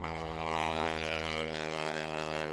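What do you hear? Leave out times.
Boeing Stearman biplane's radial engine and propeller running in a fly-past, the note sinking slowly in pitch.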